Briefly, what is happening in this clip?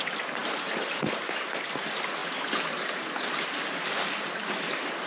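Water flowing steadily in a mountain irrigation canal, an even rush, with a few sharp knocks.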